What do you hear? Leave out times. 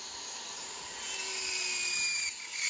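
High-speed rotary tool with a small grinding bit shaping walrus ivory: a steady motor whine under a rasping grind that swells and fades as the bit is pressed into the ivory and eased off.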